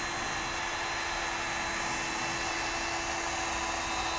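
Cordless drill spinning a Velcro-backed sanding disc against a wet plastic headlight lens, wet-sanding off the yellowed, faded surface. The motor runs at one steady speed, a continuous whine over sanding noise.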